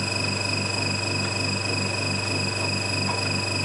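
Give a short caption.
Loud, steady electrical hum and buzz with a few fixed high-pitched tones over it, unchanging throughout, with only a few faint ticks.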